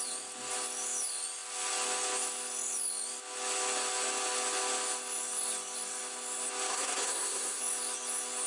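A 2x72 belt grinder running with a steady hum while a high-carbon steel knife blank, cut from an old circular saw blade, is ground against the belt: a loud hissing grind in repeated passes, breaking off briefly every second or two as the blade is lifted and set back on.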